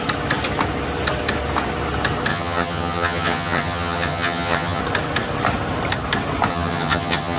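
Automatic paint bottle filling line running: a steady machine hum with a faint held tone, under a quick, uneven run of sharp clicks, several a second, from the small plastic bottles and machine parts knocking as the conveyor and star wheel index them through the filler.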